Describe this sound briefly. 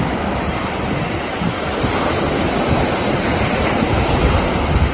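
Small sea waves breaking and washing onto a rocky shore, a steady surf hiss, with wind buffeting the microphone in uneven low gusts.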